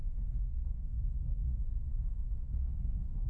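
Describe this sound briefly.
Car driving along a gravel road, heard from inside the cabin: a steady low rumble of tyres and engine.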